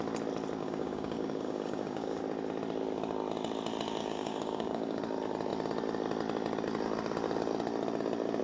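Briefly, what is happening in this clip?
Chainsaw idling steadily, without revving or cutting.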